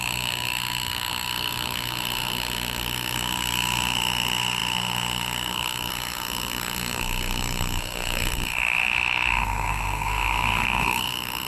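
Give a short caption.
Engraving tool buzzing steadily as it cuts the silver overlay of a copper rivet.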